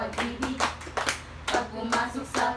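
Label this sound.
clapping singing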